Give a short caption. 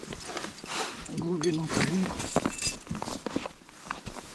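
Handling noise as an ice-fishing tip-up is baited and set on the ice: scattered clicks, knocks and rustling.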